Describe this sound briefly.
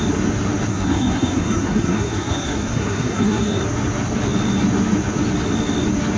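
A steady low rumble of running machinery, unchanging throughout.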